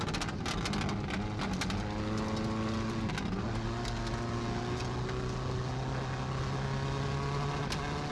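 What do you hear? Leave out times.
In-cabin sound of a 2007 Subaru WRX STI rally car's turbocharged 2.0-litre flat-four at full stage pace, fitted with anti-lag; the engine note climbs and drops again and again through gear changes. Sharp cracks and clicks sound throughout over the engine.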